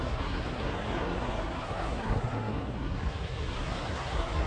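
Ocean swell surging and washing against the rocks in a steady rush of surf, with wind buffeting the microphone.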